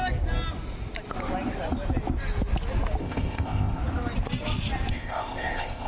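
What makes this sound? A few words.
voices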